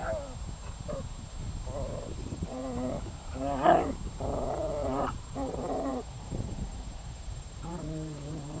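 Rough collies growling at each other while play-fighting, with several drawn-out growls a second or so apart.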